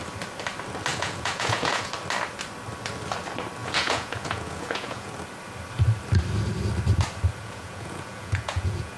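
Clear plastic sheeting of a small mini-greenhouse crinkling and crackling in short spells as kittens step and shift about on top of it, with a few soft low thumps, the loudest about six seconds in.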